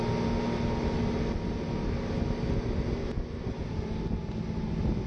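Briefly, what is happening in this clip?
Haines Hunter 680 Encore motorboat's engine speeding up.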